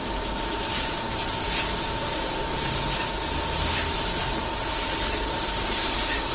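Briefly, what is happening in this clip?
Fried rice sizzling in a wok on an induction wok cooker: a steady hiss with a few light spatula scrapes, over a steady high whine from the induction cooker.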